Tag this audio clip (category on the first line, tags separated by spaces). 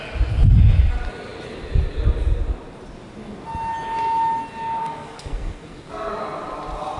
Soundscapes > Indoors
effects elevator sound